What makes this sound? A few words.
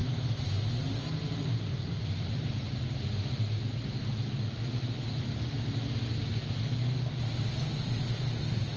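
jet ski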